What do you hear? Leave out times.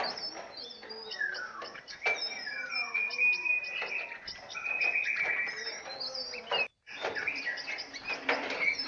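Many caged songbirds in an aviary chirping, trilling and whistling at once, their calls overlapping without pause.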